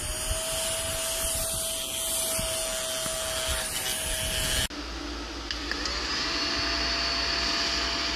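Mini desk vacuum cleaner switched on, its small motor spinning up to a steady whine with an airy hiss of suction. It cuts out about halfway through, and after a click it spins up to the same steady whine again.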